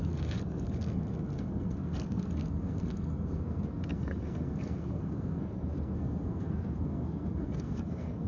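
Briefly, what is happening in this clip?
Steady cabin noise of a jet airliner in flight: a loud low rumble of engines and airflow.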